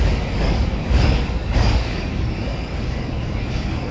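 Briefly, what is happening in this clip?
Passenger express train running along the track, with a steady low rumble and irregular sharp clacks from the wheels over rail joints. A thin high wheel squeal sits above it.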